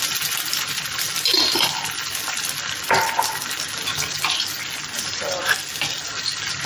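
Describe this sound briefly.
Tomato stew sizzling in a frying pan, with a wooden spoon knocking and scraping against the pan now and then as it is stirred.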